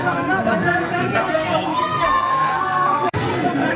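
A dense crowd of many people talking and calling out over one another at once. The sound breaks off for an instant a little after three seconds.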